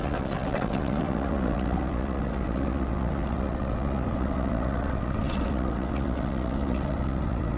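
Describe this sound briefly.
JCB 3DX backhoe loader's diesel engine running under load as it works the front loader, revving up and easing back several times.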